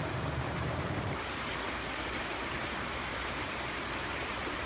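Mountain trout river running over rocks and shallow rapids, a steady rush of water. A low rumble under it cuts off abruptly about one and a half seconds in.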